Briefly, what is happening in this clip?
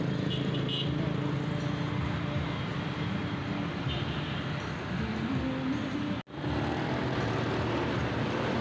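Steady road traffic.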